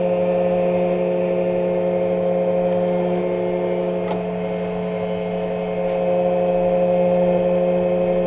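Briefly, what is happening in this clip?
Xtool KNC91 key cutting machine's spindle motor running with a steady whine as its cutter mills a Suzuki key blade. It grows louder in several stretches while the cutter works the blade.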